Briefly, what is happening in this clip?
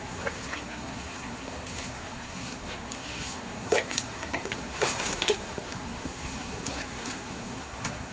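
Close-miked eating sounds.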